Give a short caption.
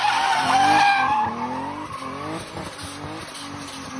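Turbocharged BMW E36 M3 straight-six revving hard, its revs rising and falling rapidly, while the rear tyres squeal continuously through donuts.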